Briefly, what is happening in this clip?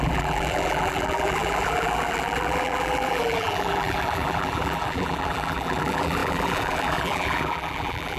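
Motor sound of a miniature tractor straining under a heavy brick-laden trolley: a steady running noise with a whining tone that wavers up and down.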